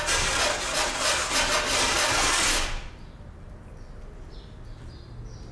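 Recorder trio playing extended techniques: a rushing, pitchless breath noise with a rapid flutter through the recorders, which cuts off about two and a half seconds in. Faint short high chirps follow.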